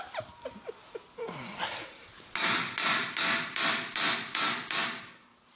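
Hammer striking a seal driver to tap a new wheel seal into an axle hub, about seven sharp metal blows in quick succession from about halfway through. The seal replaces one that was leaking.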